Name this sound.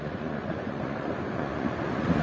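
ocean waves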